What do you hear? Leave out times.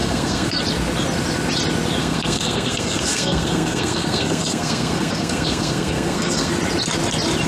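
Steady outdoor background noise with birds chirping throughout, broken by a few sharp knocks.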